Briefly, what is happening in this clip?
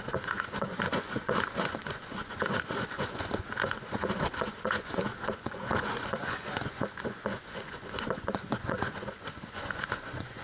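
Mountain bike rattling and clattering over a rough dirt and gravel trail: a constant stream of small knocks and ticks.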